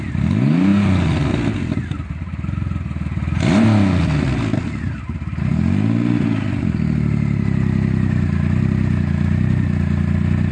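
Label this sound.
motorcycle engine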